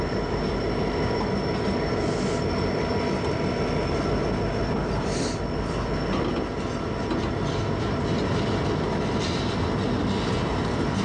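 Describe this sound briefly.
Freight cars of a mixed freight train rolling past: a steady rumble of steel wheels on the rails, with a thin steady wheel squeal over it and a few brief sharp squeaks.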